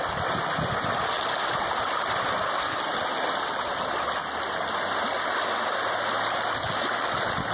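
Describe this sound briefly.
Small wind-driven waves lapping and splashing against rocks along a lake shore, a steady wash of water with irregular low rumbles.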